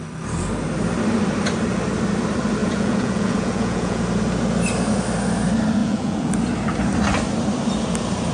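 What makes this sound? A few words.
backhoe loader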